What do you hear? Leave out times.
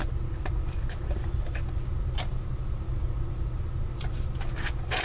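Scattered small clicks and handling noises on a desk over a steady low hum.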